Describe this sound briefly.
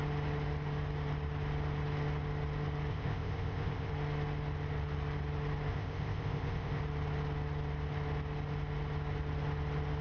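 Rotorway 162F helicopter's engine and rotor drivetrain running at steady takeoff and climb power: a loud, unchanging drone with a strong hum and a rough low rumble beneath it. The engine is a four-cylinder horizontally opposed unit.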